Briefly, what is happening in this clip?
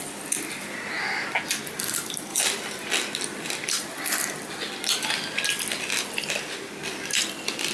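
Close-miked eating sounds of a person eating fried hilsa fish and rice by hand: chewing, wet lip smacks and small clicks from picking at the fish, coming in quick irregular bursts.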